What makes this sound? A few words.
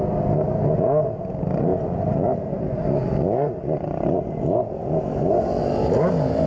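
motorcycle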